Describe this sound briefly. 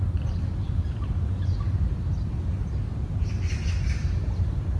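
Wild birds chirping in short, scattered high calls.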